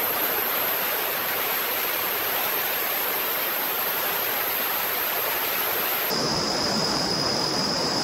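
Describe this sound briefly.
Homemade 28 kHz ultrasonic cleaner running, its piezoelectric transducer horn driving a water-filled saucepan.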